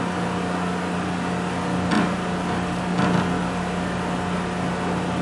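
Steady low electrical hum under faint room noise, with two faint taps about one and a half and two and a half seconds in.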